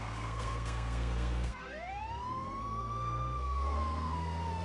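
Police car siren wailing: it winds up steeply about one and a half seconds in, then slowly falls in pitch, over a low steady engine hum. Before it, a low steady rumble cuts off abruptly.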